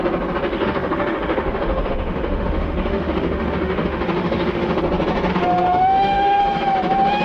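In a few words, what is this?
steam locomotive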